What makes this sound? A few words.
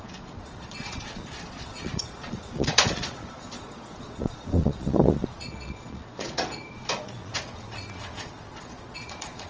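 ratchet wrench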